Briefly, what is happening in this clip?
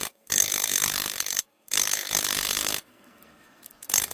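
Small ball-peen hammer peening a sheet-steel helmet ocular on an anvil, stippling its surface. The strikes come so fast they run together into a steady metallic clatter with a high ring, in repeated stretches that stop abruptly.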